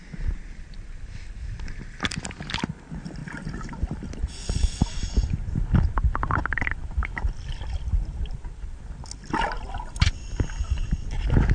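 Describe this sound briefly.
Water sloshing and gurgling heard through an underwater camera at an ice-diving hole, with a low rumble and scattered sharp knocks and clicks.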